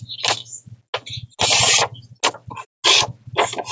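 Paper being handled: a sharp tap, then several short rustles and slides of paper sheets against each other and the desk, over a faint low hum.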